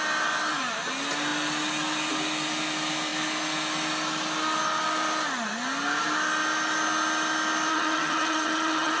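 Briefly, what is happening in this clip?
Heat gun running steadily, its fan motor giving a steady hum with air hiss as it blows hot air onto a taped metal fishing spoon.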